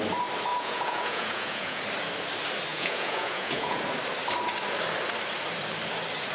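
Quarter-scale radio-controlled race cars running on a track: a steady, loud, hiss-like racket with short whining tones now and then.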